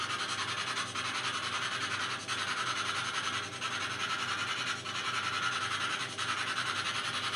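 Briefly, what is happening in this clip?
Steady radio static hiss from a handheld spirit box sweeping through radio channels.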